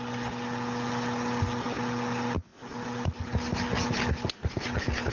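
A steady low hum with evenly spaced overtones, cut by a sharp click a little after two seconds in. It is followed by a quick run of light clicks and taps from a stylus on a touchscreen as the on-screen ink is erased.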